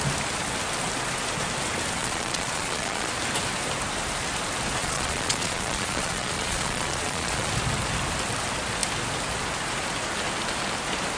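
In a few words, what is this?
rain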